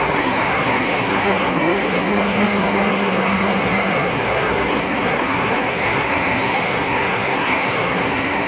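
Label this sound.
bus engine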